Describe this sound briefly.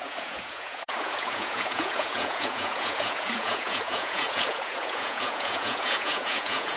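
Hand saw cutting through wood in quick, even back-and-forth strokes.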